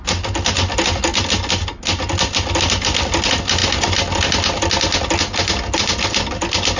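Everest K2 manual typewriter being typed on at a steady pace: a fast run of type bar strikes, several a second, with brief pauses about half a second and two seconds in.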